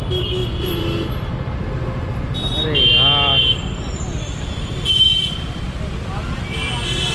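Heavy city traffic heard from a slow-moving motorcycle: a steady engine and road rumble, with several short, high-pitched vehicle horn honks from surrounding traffic. A voice calls out about two and a half seconds in.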